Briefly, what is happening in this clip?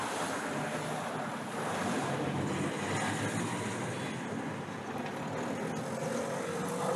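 Steady outdoor background noise: an even rush of wind, with no speech.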